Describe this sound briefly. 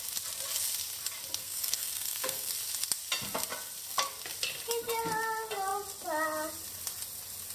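Asparagus pieces frying in butter in a pan, sizzling steadily, with a few short clicks and scrapes.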